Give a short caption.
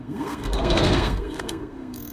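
Car engine revving over and over, its pitch rising and falling.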